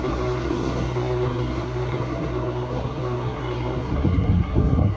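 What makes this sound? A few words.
outboard motor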